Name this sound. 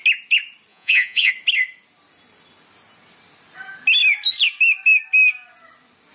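thrush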